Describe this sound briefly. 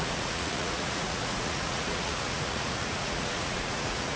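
Irregular splashing and sloshing of water as a person wades barefoot through a shallow mountain river.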